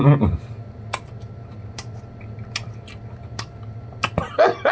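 A man chewing a mouthful of collard greens with scattered soft mouth clicks and smacks, after a brief hum at the start. Near the end come four short, high-pitched yelping sounds in quick succession.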